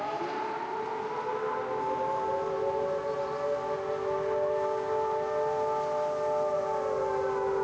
Alarm horn attention bombardier aircraft nuclear ww2 raid siren
Recording of civil air-raid defense signal siren during test run. Recorder DR100 mk3.
air, air-raid, airhorn, alarm, civil, defense, disaster, emergency, federal, horn, hurricane, nuclear, raid, signal, siren, test, tornado, tsunami, warning, ww2